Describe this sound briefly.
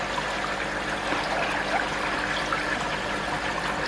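Koi pond water trickling steadily, with a faint low hum beneath it.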